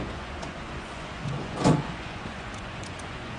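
A push-bar door thuds shut once, about halfway through, over a steady background hiss.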